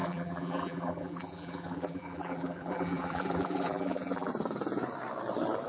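Helicopter rotor and engine noise, a dense rapid chopping that grows louder about halfway through.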